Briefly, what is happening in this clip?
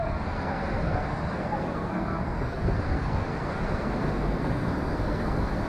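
Waterfall pouring into a narrow rock gorge: a loud, steady rushing of falling water with no letup.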